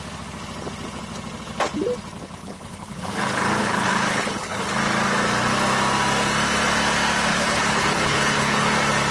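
Vehicle engine running at low speed, picking up and working harder about three seconds in for several seconds, then easing off near the end.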